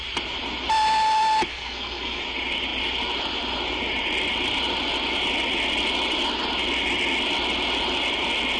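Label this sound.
answering machine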